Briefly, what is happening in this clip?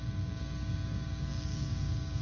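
Steady electrical buzz and mains hum from the sound system.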